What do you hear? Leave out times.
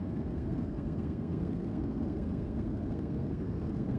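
Boeing 737's CFM56 turbofan engines running at high thrust for take-off. A high whine holds.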